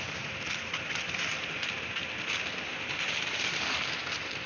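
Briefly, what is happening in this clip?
Running machinery in a packing workshop: a steady hiss with irregular crackling clicks throughout.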